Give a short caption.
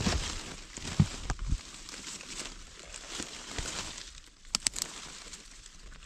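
Dry leaf litter and brush rustling and crackling unevenly as someone pushes through undergrowth and parts the leaves by hand.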